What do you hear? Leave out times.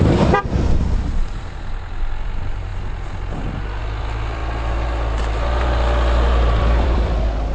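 SUV engines pulling up a snow-covered track. First a Land Rover Discovery.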